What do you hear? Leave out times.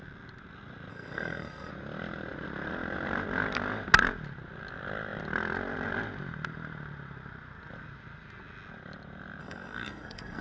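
Dirt bike engines on a steep hill climb, revving up and down with bikes passing, over a steady engine drone. Several loud knocks and clattering scrapes from the bike and rider's gear sound in between.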